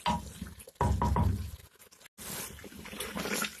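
A spoon knocking and scraping against an aluminium pot while minced meat is stirred and fried in oil: a single knock near the start, then a quick cluster of three or four knocks about a second in.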